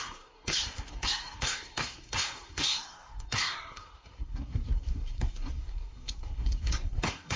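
A quick string of about ten gunshots in the first four seconds, each followed by the ringing clang of a steel target being hit. Near the end come two louder shots a fraction of a second apart.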